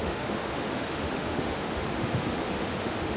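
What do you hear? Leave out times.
Lahar, a volcanic mudflow of water, mud and rock, rushing down a river channel as a steady, loud rush.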